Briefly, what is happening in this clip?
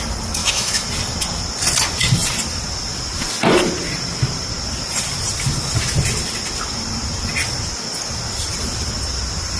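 Whittling knife slicing shavings from a block of eastern white pine: short, crisp, irregular cuts and scrapes, often in small clusters.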